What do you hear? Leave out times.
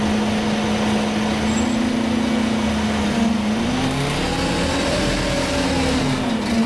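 Scania N230UD double-decker bus's nine-litre five-cylinder diesel engine heard from inside the passenger saloon, pulling away and accelerating, its pitch rising and dropping back several times as it goes up through the gears, over a steady hum.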